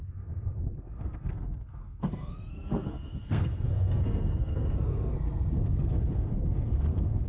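Snow-plowing machine pushing a 16-foot Sno-Power plow: a steady low engine rumble. A few sharp clunks come about two to three and a half seconds in, and a high whine rises about two seconds in, holds for about three seconds and glides down and fades.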